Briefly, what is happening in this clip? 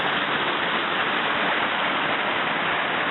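Rushing water of a mountain stream cascading over rocks, a loud, steady hiss.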